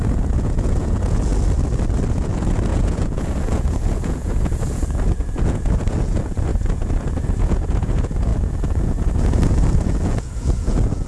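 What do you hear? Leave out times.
Wind buffeting a helmet-mounted microphone over the steady rumble of a motorcycle on the move.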